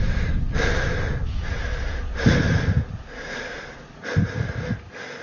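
A person breathing heavily, a series of rasping breaths about once a second that fade steadily away.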